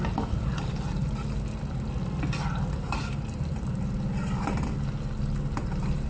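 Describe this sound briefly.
Thick sugar syrup boiling and bubbling in a small stainless steel pot on a gas burner, being cooked down to the thread stage. A metal spoon stirs and dips in it, tapping and clicking against the pot at irregular moments, over a steady low hum.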